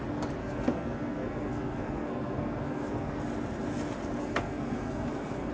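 A truck engine idling steadily, with a few sharp clicks from the cab door: two close together near the start and one more about four and a half seconds in.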